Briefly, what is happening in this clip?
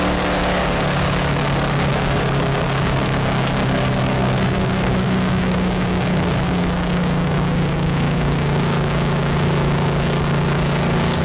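Stock car's V8 engine held at high revs at racing speed, heard from inside the car over heavy wind and road rush.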